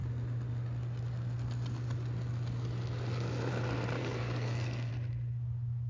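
Kato N scale Union Pacific FEF-3 model steam locomotive running along the track with a small whir of motor and wheels on rail and faint ticks. It grows louder as it passes close about three and a half seconds in, then drops off sharply, over a steady low hum.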